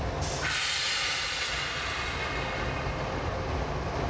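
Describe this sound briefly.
CSX freight train passing, its diesel locomotives running with a steady low drone.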